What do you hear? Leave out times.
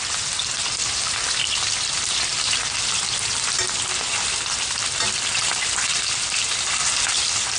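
Beef rib finger meat frying in butter in a stainless steel pan: steady sizzling with crackling spatter and occasional sharp ticks.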